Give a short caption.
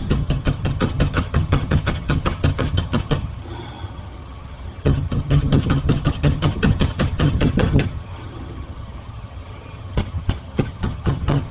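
A paintbrush dabbing rapidly against a stretched canvas, laying on oil paint with quick tapping strokes that thud on the canvas.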